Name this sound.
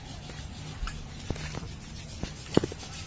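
rooster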